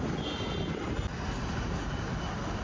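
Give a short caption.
Steady road and traffic noise heard from inside a moving car driving through city streets, with a low rumble.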